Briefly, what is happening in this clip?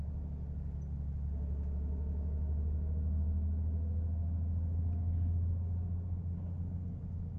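Engine and road noise inside a moving city bus: a steady low rumble that swells and eases several times as the bus speeds up and slows, with a faint rising whine at times.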